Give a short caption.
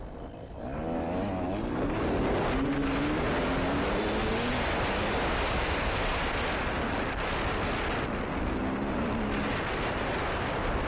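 Dirt bike engine revving up several times as it accelerates over rough grass.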